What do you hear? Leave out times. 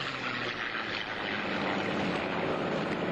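Piston-engined propeller warbird flying a low pass, its engine and propeller running loud and steady.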